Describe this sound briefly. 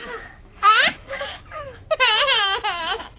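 Young boys' high voices.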